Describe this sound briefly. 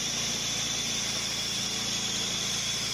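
Dry sandblaster blasting grit through a hand nozzle, stripping the stain off wood: a steady hiss of compressed air and abrasive, with a thin high whistle on top and a steady low hum underneath.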